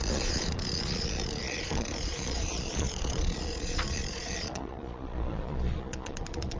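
Line-counter trolling reel being cranked as a hooked fish is reeled in, its gears and ratchet clicking, with a run of rapid even clicks near the end over a steady hum.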